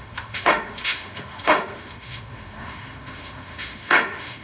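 A large knife chopping through a water snake onto a round wooden chopping board: three sharp chops, the third after a pause of about two seconds.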